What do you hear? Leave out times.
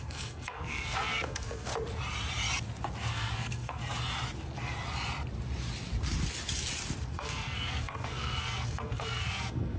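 Large knife slicing through a grilled steak's charred crust on a cutting board.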